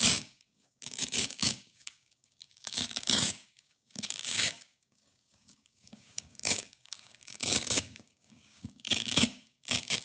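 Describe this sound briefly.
Wide black Velcro hook-and-loop tape being peeled apart by hand.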